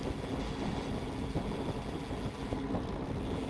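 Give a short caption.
Wind rushing over the microphone of a camera on a fast-moving bicycle.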